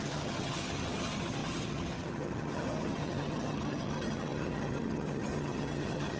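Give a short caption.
Freight train of covered hopper cars rolling past, with steady wheel-on-rail rumble and clatter.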